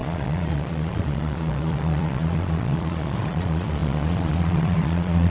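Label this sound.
engine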